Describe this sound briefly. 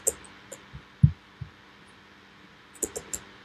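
Scattered soft clicks and taps of a computer keyboard and mouse.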